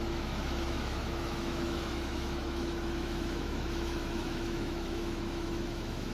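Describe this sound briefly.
Diesel engine of a road roller running steadily as it drives over the graded earth road, a held drone over a low rumble.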